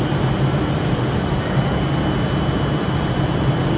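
Avanti West Coast passenger train standing at the platform, giving off a steady hum from its running equipment, with a faint high whine held on one pitch.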